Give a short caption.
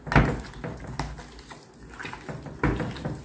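Hands kneading raw beef chunks with ground spices in a glass bowl: soft wet squelching of the meat.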